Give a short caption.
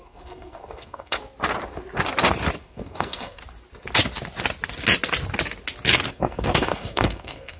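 Scissors cutting out a paper circle.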